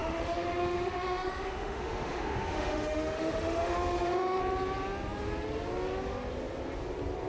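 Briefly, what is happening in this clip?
Several supersport 600 racing motorcycle engines running hard together, their pitches rising and falling and overlapping as the bikes accelerate and slow.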